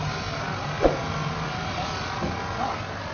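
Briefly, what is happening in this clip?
Bench-mounted electric polishing motor running steadily with its abrasive pad grinding against a headlight lens as the foggy lens is buffed. A single sharp click.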